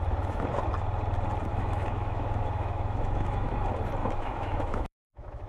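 Motorcycle engine running steadily while riding a rough, broken road, with a constant rattle and knocking from the bumps. The sound cuts out completely for a moment about four and a half seconds in.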